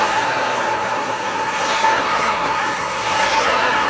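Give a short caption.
Steady mechanical drone with a constant whine over city street noise.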